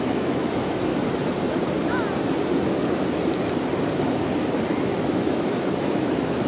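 Steady, even rushing noise that holds the same level throughout.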